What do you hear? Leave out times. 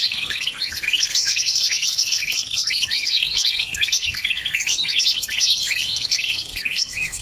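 Bird-trapping lure recording (suara pikat) aimed at greater green leafbirds: a dense, unbroken chorus of many small songbirds chattering, chirping and breaking into fast buzzy trills, all overlapping.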